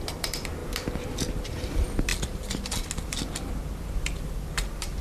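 Irregular small clicks and taps of a sheet-metal retrofit bracket and its plastic lamp sockets being handled.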